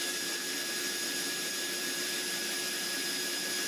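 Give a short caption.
Northwood NW 58 CNC router spindle spinning up.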